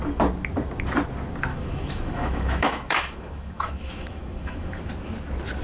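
Hard plastic cupboard parts knocking and clicking as a side connector is pressed down onto the panel edges, with scattered light knocks and two sharp snaps close together a little over two and a half seconds in. A short rustle of handling near the end.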